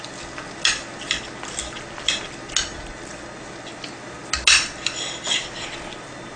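Table knife sawing through a bone-in steak and scraping against the plate: a handful of short, sharp scrapes and clicks, the loudest about two-thirds of the way through.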